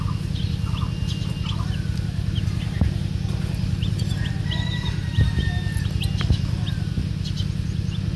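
Chicks peeping with short, high chirps over a steady low hum, with a few sharp taps, the loudest about a third of the way in.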